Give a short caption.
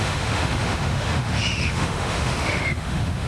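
Ocean surf washing up on a sandy beach.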